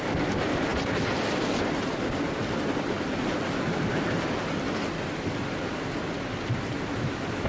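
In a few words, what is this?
rain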